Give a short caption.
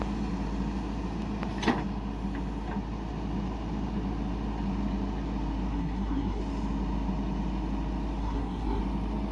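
JCB 3DX backhoe loader's diesel engine running steadily while it digs and loads soil.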